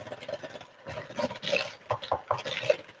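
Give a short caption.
Kitchen utensils stirring and scraping while spices are measured out.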